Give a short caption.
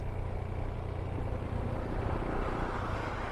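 TVS Apache RTR 200 motorcycle's single-cylinder engine running steadily under way, with wind rushing over the microphone.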